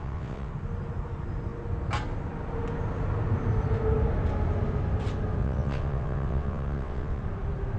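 A steady low rumble with a faint droning hum over it, and a few very short, sharp hisses.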